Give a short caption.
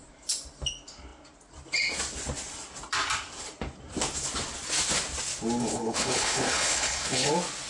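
A large cardboard guitar shipping box being opened by hand: scattered knocks and clicks of the flaps.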